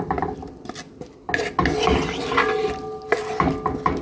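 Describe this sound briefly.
A wooden spoon stirring a pot of wet stew, knocking and scraping against the pot in irregular clicks.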